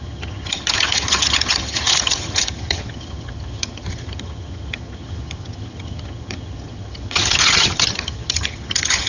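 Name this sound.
paper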